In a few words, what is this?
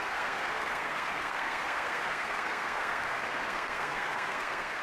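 audience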